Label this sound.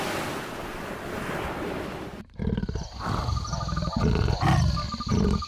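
leopard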